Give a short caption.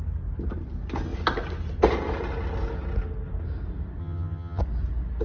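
Handling noise of a plastic bill acceptor being turned over and moved: a few light clicks and knocks over a low steady hum.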